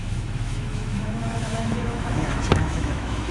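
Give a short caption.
Steady low background rumble with a few sharp clicks.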